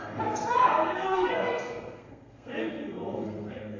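Speech: a man talking, at a lower level than the sermon around it, with a short pause about two and a half seconds in.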